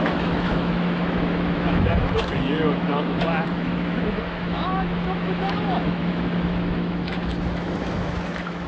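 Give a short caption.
Wind buffeting the microphone over water slapping against a small aluminium boat.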